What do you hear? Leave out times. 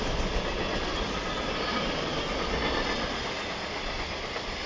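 Freight train cars rolling past close by, with wheels clattering over the rail joints and a steady low rumble.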